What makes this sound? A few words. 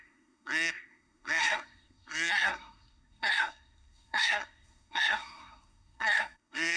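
duck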